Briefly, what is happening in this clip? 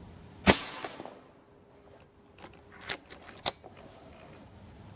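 A Reximex Throne PCP air rifle firing one shot of a 6.35 mm, 32-grain hollow-point pellet: a single sharp crack.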